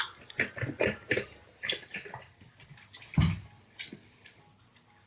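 Juice being poured from small plastic bottles into a cup, with a string of clicks and knocks as the bottles are handled and set down; a louder knock comes about three seconds in.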